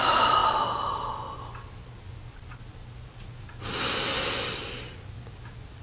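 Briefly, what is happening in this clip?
A woman's slow, deep breaths taken as a guided breathing pause.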